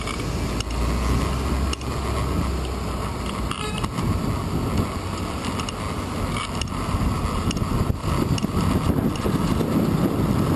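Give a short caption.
Wind buffeting and road rumble on a handlebar-mounted GoPro Hero 2 as a bicycle rides through city traffic.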